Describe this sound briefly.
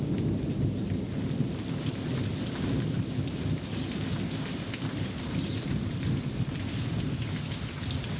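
Heavy monsoon rain pouring down.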